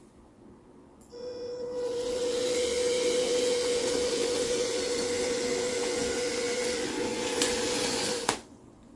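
Small electric drive motors of a 3D-printed WALL-E robot whirring steadily with a thin steady whine. The sound starts about a second in and cuts off suddenly near the end, followed by a couple of light clicks.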